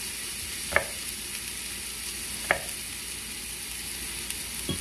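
Thin strips of beef round frying in oil in a nonstick skillet: a steady sizzle. Three sharp clicks cut through it, about a second in, near three seconds and at the very end.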